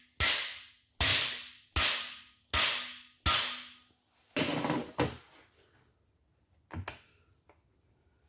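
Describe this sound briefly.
Hammer blows on the bar of a cam bearing driver, driving a cam bearing into the cam tunnel of a Pontiac 400 block.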